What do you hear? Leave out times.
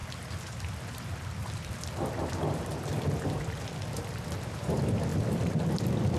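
Steady rain falling.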